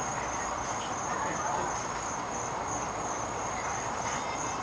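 Insects chirping in a steady, high, pulsing trill over a low, even background noise.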